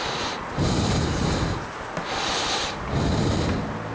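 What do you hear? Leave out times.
A tablet being handled and slid onto a perforated metal plate: scattered clicks and knocks.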